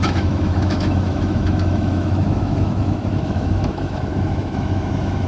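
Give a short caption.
Kubota KX91-3 mini excavator's three-cylinder diesel engine running steadily under load as it climbs steel loading ramps onto a truck trailer.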